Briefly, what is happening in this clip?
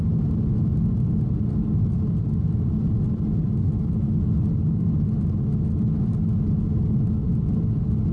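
Boeing 747-400 heard from the economy cabin beside the wing during its takeoff run and lift-off: four General Electric CF6-80C2 turbofans at takeoff thrust, a loud, steady low roar.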